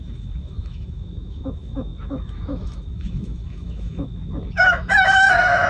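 A rooster crowing about four and a half seconds in: a loud call held for about two seconds that drops in pitch at the end.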